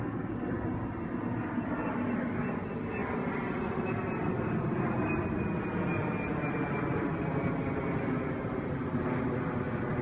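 Waratah A-set double-deck electric train moving slowly along the platform: a steady rumble from the wheels and underframe, with a whine of several tones from its traction equipment.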